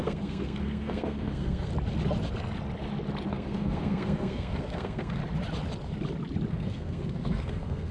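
Jet ski engine running at low revs, a steady low hum, with wind buffeting the microphone.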